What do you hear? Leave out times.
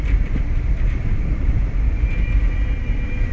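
Steady low rumble of a car ferry's engines heard from the open deck as the ship manoeuvres alongside the quay to berth.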